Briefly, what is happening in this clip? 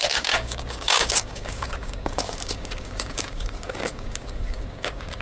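Brown packing tape being pulled off its roll in a series of short rips and pressed onto a cardboard shoebox.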